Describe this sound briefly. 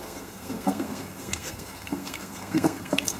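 Australian Kelpie puppies, about 19 days old, wrestling and mouthing each other in play: a scatter of faint, short scuffles and clicks.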